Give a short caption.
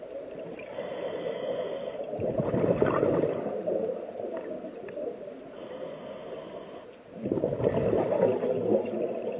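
Scuba diver's regulator breathing heard underwater.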